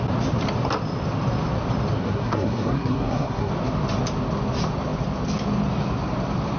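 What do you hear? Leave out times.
Steady low drone of a running engine or motor, with a few light clicks.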